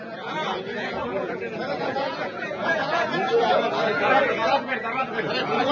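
Chatter of a crowd of men, several voices talking over each other at once, with one man speaking Telugu above the rest.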